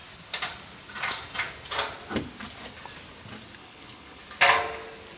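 Goats moving along a wire fence with a few light rustles and steps, then one short, loud goat bleat about four and a half seconds in.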